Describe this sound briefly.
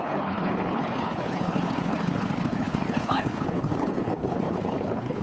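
Harley-Davidson 883 Iron's air-cooled V-twin running through a Screaming Eagle exhaust, mostly idling.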